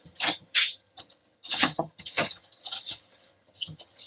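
Cardboard shipping carton being opened by hand: a run of short, irregular scrapes and rustles of cardboard and tape as the taped flaps are cut free and pulled up.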